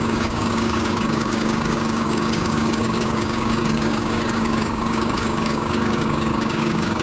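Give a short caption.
Steel Eel roller coaster train climbing its chain lift hill: the lift chain and anti-rollback ratchet clatter rapidly and steadily under the cars, with a steady mechanical hum underneath.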